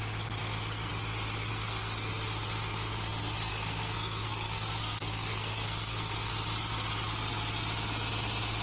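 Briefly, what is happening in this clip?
John Deere tractor diesel engines running steadily under load.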